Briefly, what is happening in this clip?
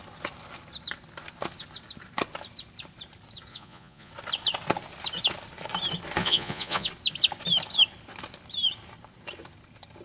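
Barred Rock chicks peeping: a stream of short, high, falling chirps that come in busy bursts with quieter stretches between, over rustling and light pecking in wood shavings.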